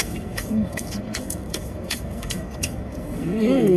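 Small sharp clicks and crackles of eating and handling food packaging inside a car, over a steady low rumble from the car. Near the end, a short hummed vocal sound rising and falling in pitch.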